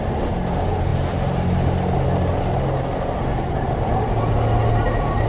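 Skateboard wheels rolling over a hard surface: a steady rumble, with a low droning tone beneath.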